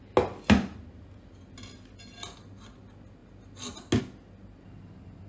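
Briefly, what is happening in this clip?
Stainless steel bowls clanking as they are handled and set down on a wooden table.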